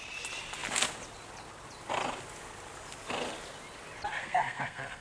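A saddled horse lying down on its side in long grass. There is a sharp click about a second in, then two short rushing noises about a second apart.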